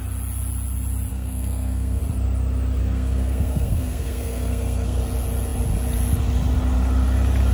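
Zenith STOL CH 701 light aircraft on a low landing approach, its UL Power UL350iS engine and propeller humming at a steady pitch and growing steadily louder as it comes in.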